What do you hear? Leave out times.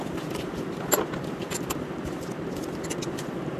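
Scattered light clicks and clinks from hands and tools working on a car's front brake caliper, over a steady background hum.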